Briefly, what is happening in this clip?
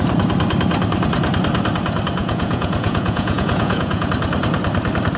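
Single-cylinder Yanmar diesel engine of a two-wheel hand tractor running steadily with a fast, even chugging while it pulls a moldboard plough through soft, wet paddy soil.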